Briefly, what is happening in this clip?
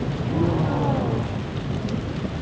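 Steady rain falling, with a low rumble of thunder from a lightning storm underneath.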